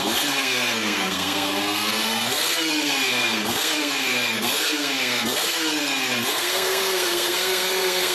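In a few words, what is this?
motorcycle engine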